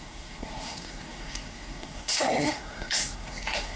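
A sudden, sneeze-like burst of breath from a person about two seconds in, followed by two shorter, weaker ones.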